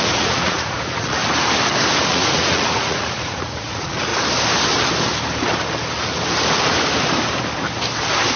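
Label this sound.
ocean waves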